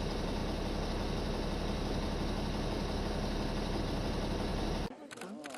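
Steady street noise from road traffic, an even rushing hiss, until it cuts off sharply about four and a half seconds in. After that come several quick camera shutter clicks and faint voices.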